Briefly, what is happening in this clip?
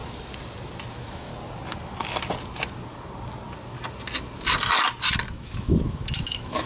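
A thin steel rod scraping and clinking against the sheet-metal shell of a scooter muffler as it pries at the cut seam: irregular metallic scrapes and sharp clicks.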